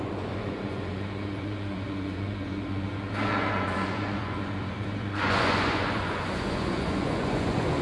hardware wholesale U Pergamonky
one of the last wholesale iron factory hall in Prague.